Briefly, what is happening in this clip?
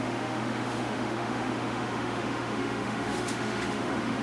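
Steady hum of grow-room machinery: fans running and moving air, with a constant low electrical drone beneath.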